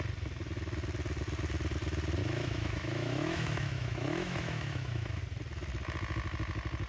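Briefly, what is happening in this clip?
Kawasaki ER-5's 500 cc parallel-twin engine running loud through an exhaust with the baffle removed, held at a fast idle.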